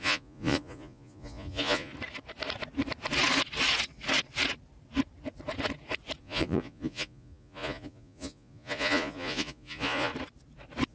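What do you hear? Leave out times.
Plastic Lego Technic parts being handled: many short, sharp clicks and snaps as bricks, pins and gears are worked on, with three longer scraping rattles in between.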